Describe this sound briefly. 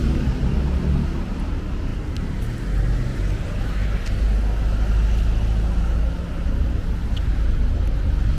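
Street traffic: a car engine running nearby.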